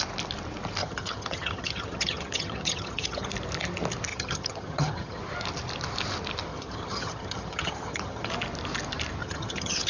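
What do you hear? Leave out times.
A pug chewing pomegranate seeds.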